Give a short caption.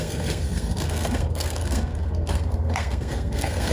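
Plastic packaging and bubble wrap crinkling and rustling as small round under-cabinet lights are unwrapped by hand, with scattered sharper crackles and clicks throughout.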